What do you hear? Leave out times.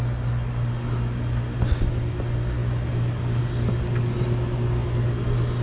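Outdoor air-conditioning condenser units running with a steady low hum.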